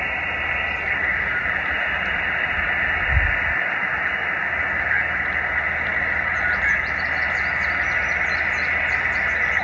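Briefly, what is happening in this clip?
Xiegu X6100 HF transceiver's speaker hissing with 20-meter band static through its narrow receive filter, while tuning, with faint sideband voices coming and going in the noise.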